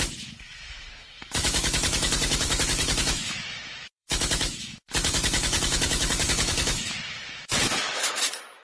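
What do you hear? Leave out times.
Bursts of rapid machine-gun fire: a few short bursts.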